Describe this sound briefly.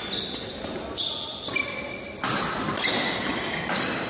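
Badminton rackets striking the shuttlecock in a rally.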